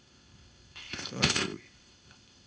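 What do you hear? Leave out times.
Small metal parts and tools handled on a desk while an iPhone 6s is being taken apart: a single light click.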